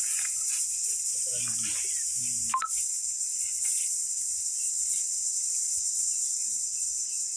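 Steady high-pitched insect drone, with faint voices in the distance. About three seconds in, two sharp clicks a split second apart are the loudest sounds.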